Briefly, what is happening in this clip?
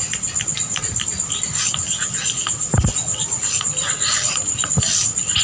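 A tabby cat licking its fur while grooming: faint, irregular small licking clicks.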